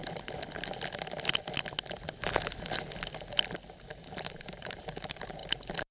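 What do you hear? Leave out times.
Heavy rain hitting a helmet-mounted camera on a moving Yamaha MT15 motorcycle: a dense, loud patter of drop clicks over wind and engine noise.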